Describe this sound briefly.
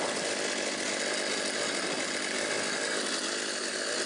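Partner 350 two-stroke chainsaw starting up and running at high throttle, sawing into willow and birch wood.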